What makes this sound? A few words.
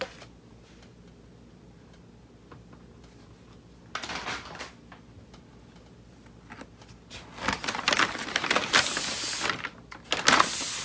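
paper bag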